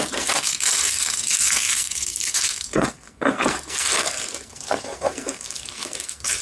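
Plastic packaging crinkling and rustling as items are handled in and pulled from a cardboard box. The rustling is dense for the first few seconds, with a few sharper crackles about three seconds in, then lighter, intermittent crinkles.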